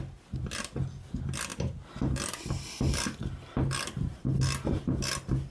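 A ratchet wrench clicking in short irregular runs as it cranks the forcing screw of a C-frame ball joint press, pressing the worn lower ball joint out of the steering knuckle. A low steady hum runs underneath.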